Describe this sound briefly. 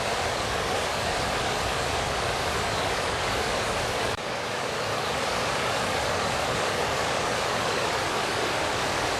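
Steady rushing noise with no tone or rhythm.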